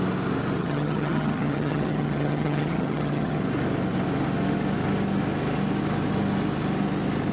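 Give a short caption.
Craftsman T1200 riding lawn mower's engine running steadily as the tractor drives and mows grass.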